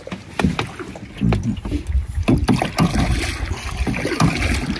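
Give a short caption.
Small boat moving through shallow water near the shore: water splashing and slapping against the hull, with irregular knocks against the boat.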